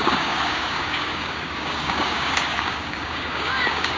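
Choppy water washing against a rocky shore, with wind buffeting the camcorder microphone.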